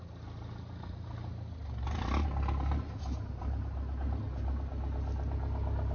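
GAZ-63 truck's swapped-in Mercedes engine running, steady at first and then louder about two seconds in as it pulls the truck up onto concrete blocks. There are a few knocks as the truck climbs.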